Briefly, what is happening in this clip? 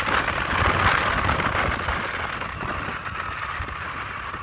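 Wind rush and road noise from riding a Honda Navi 109cc scooter on the road, with the low drone of the running scooter underneath.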